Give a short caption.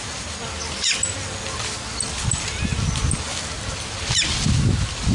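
Crimson-crested woodpecker pecking at wood.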